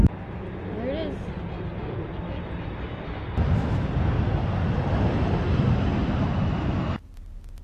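Steady jet noise of a KC-135 Stratotanker making a low pass over the runway, getting louder about three and a half seconds in, then cutting off abruptly near the end.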